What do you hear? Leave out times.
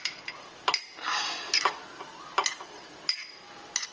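Metal spoon clinking against a cup and a steel mixer-grinder jar as grated coconut is scraped and tapped out: about a dozen sharp clinks at uneven intervals.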